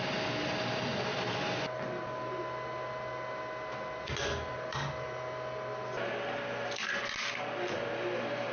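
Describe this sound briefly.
FDM 3D printer at work, its fans running steadily under rising and falling stepper-motor tones as the print head moves.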